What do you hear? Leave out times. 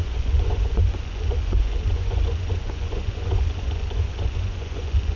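Muffled underwater ambience heard from a camera submerged in a canal: a steady low rumble with faint, irregular small ticks and clicks scattered through it.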